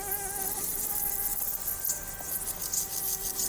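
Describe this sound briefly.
Insects buzzing: a steady, slightly wavering hum, with fast high-pitched chirping of insects over it.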